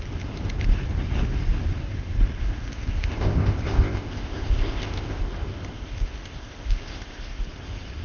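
Gusty storm wind buffeting the camera microphone: an uneven low rumble that swells and drops with the gusts.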